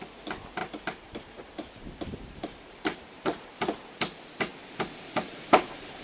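A hammer nailing into wooden roof battens: a run of light taps, then a series of harder blows about two to three a second, the last one the loudest.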